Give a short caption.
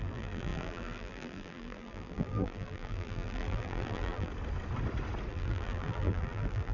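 Wind rumbling on the microphone of a mountain bike rider moving along a dirt trail, with scattered knocks and rattles from the tyres and bike over bumps.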